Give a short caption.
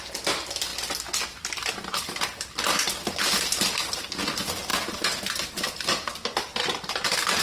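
A thin plastic pasta package crinkling and rustling in the hands as fresh cheese tortellini are shaken out of it into a pot of boiling water. It is a dense, irregular crackle of small clicks throughout.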